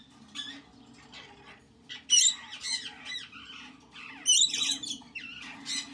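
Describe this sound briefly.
Parrots squawking.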